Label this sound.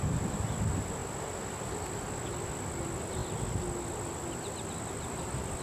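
tornado siren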